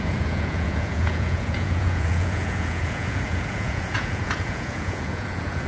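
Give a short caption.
Large fountain's jets splashing into its stone basin: a steady rush of falling water.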